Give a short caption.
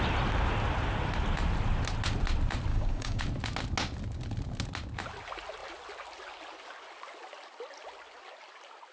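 Fire crackling.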